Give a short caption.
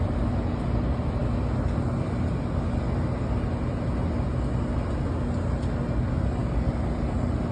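Steady low background rumble with a faint, even hum underneath, unchanging and without distinct events.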